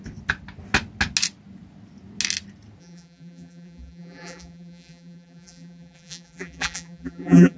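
Light metallic clicks and ticks of a Ruko 600 lock cylinder's brass plug, key and pins being handled as the lock is taken apart, a few sharp isolated clicks spread through, with a louder bump near the end.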